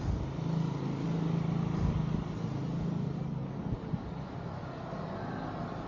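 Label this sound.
traffic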